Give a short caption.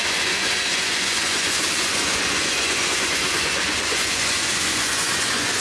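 Freight train cars rolling past close by, their steel wheels running on the rails in a loud, steady rumble with a fast rhythmic beat.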